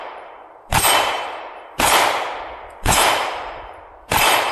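Four 9mm shots from a Beretta PX4 Storm pistol, about a second apart, each followed by the ring of the AR500 steel gong being hit and a long fading tail.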